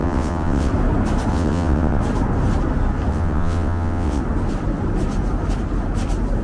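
Footsteps on a paved sidewalk, light crisp steps about every half second, over a steady low rumble of city background.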